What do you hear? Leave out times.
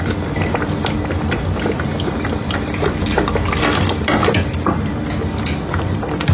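Fried chicken pieces tipped from a china bowl into a pot of tomato stew.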